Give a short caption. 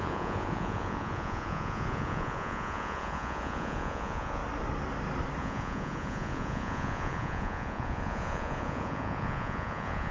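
Boeing 777-200ER jet engines on a landing approach and rollout.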